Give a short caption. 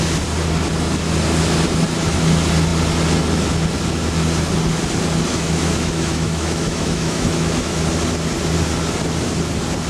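A boat's engine running steadily under way, a low even hum, with water rushing past the hull and wind buffeting the microphone.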